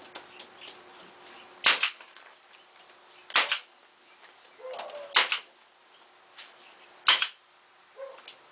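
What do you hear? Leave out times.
Pneumatic nail gun firing nails into plywood wall paneling.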